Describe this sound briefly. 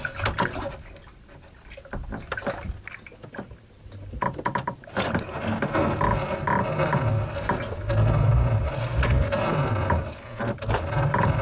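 Fishing longline being hauled in by hand over the side of a small wooden boat: the line dragging over the gunwale and water slapping the hull.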